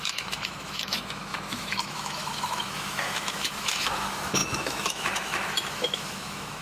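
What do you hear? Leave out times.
Cola in a plastic bottle being handled, opened and poured.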